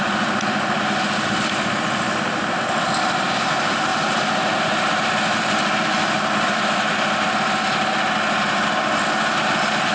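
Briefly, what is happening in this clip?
Diesel engine of a Brandt road-rail truck running as it hauls work cars slowly along the rails.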